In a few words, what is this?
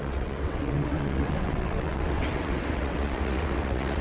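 insect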